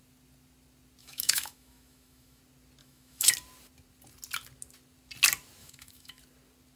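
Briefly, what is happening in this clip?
Fingers pressing and squeezing thick pudding slime in a glass bowl, making sharp pops and squelches.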